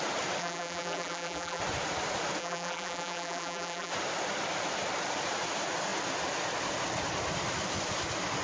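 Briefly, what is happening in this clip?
Steady rush of whitewater from a fast river rapid.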